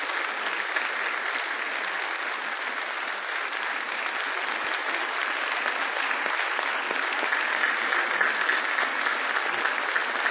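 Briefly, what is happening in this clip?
Audience applauding steadily.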